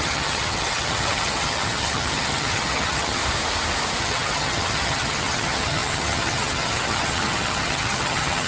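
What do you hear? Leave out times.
Stream cascading over rock ledges in a small woodland waterfall, a steady rushing of water running high after a rainstorm.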